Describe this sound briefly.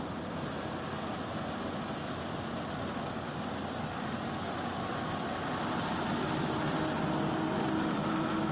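Tractor-powered rice thresher running steadily under load as rice straw is fed in: a dense, continuous mechanical whir and rattle over the steady drone of the New Holland 480 tractor's diesel engine driving it.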